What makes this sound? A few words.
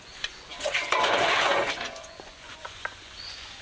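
scraping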